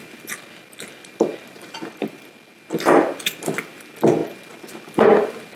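Spatula stirring thick, partly set microwave-cooked play clay dough in a glass jar: irregular sticky squelches and scrapes, the loudest about three and five seconds in.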